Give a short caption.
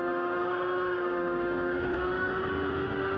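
Yamaha R6 inline-four engine running at high revs under steady throttle on track.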